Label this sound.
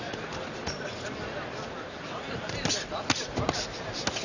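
punches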